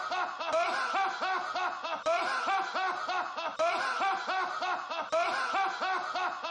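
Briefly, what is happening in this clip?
A man's hearty laugh, looped without pause as an unbroken run of repeated bursts of laughter.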